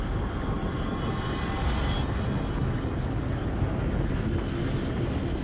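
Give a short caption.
Riding noise from a motor scooter under way: a steady low rumble of wind and engine.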